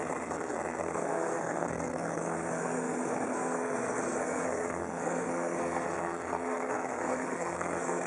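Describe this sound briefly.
American Champion Super Decathlon's 180 hp Lycoming four-cylinder engine and propeller heard from inside the cockpit, a steady drone with rushing air, under power through an aerobatic roll.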